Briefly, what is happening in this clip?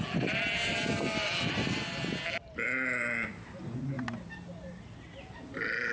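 Sheep bleating.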